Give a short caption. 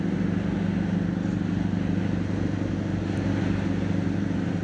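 Ferry's engine running steadily underway, a constant low drone.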